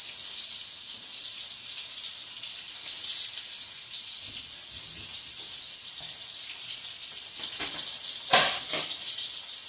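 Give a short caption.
Beef smash burger patties sizzling in hot grease, a steady frying hiss.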